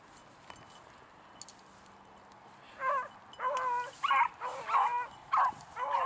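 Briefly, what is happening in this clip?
Beagles baying on a trail.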